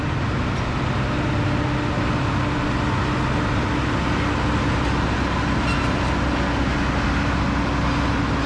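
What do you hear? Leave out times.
Heavy diesel engines of loaded Kenworth dump trucks with pup trailers, running steadily and loud as the trucks pull out of the rock site at low speed.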